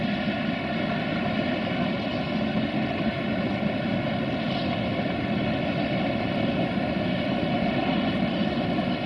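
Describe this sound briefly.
Freight train with a CFR 060-DA (LDE2100, Sulzer-engined) diesel locomotive working, a steady engine rumble with a high whine laid over it, growing steadily louder as the train approaches. The whine is the whistling this locomotive is known for.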